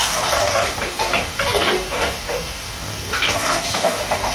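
Pasta water being drained off into a kitchen sink from a pot held tilted with its lid on: uneven splashing and dripping with light, irregular clicks of metal on metal.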